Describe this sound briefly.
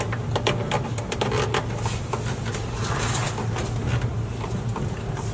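Hands handling cables and a plastic D-sub connector: scattered small clicks and rustles.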